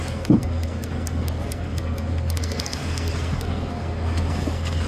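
Ambient sound aboard a small fishing boat on calm water: a steady low hum with scattered faint light ticks, and one dull knock against the boat about half a second in, the loudest sound.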